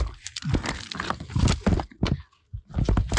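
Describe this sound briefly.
Hand hammer striking a large boulder of Zaria stone (rhodonite, garnet and jasper).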